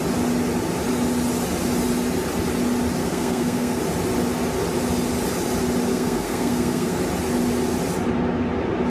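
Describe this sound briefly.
Compressed-air hiss of a gravity-feed paint spray gun applying paint, in long bursts with several brief breaks where the trigger is released. Under it runs a steady hum that pulses regularly.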